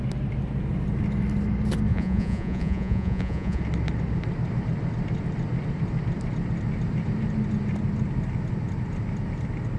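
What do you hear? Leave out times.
Car engine and road noise heard from inside the cabin.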